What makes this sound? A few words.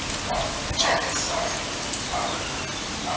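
tongs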